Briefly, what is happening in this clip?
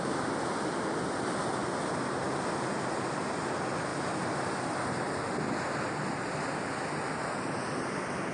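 Steady rushing of a ferry's foaming wake churning along the hull, an even unbroken wash of water noise.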